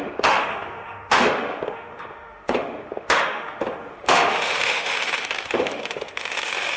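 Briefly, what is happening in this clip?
Powerhouse Fireworks 'Ultimate Finale' 36-shot consumer cake firing.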